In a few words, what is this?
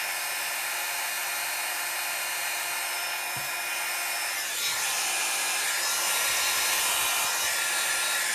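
heat tool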